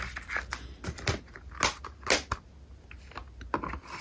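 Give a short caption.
Plastic Blu-ray and DVD cases being handled: scattered sharp clicks and snaps of the cases opening and closing.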